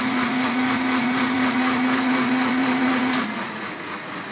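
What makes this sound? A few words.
blender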